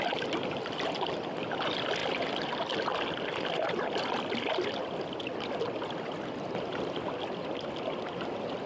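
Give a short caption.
Shallow river water running over a stony bed.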